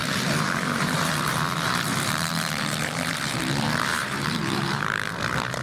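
Several motocross bikes' engines revving up and down as they ride through the turns, their sounds overlapping.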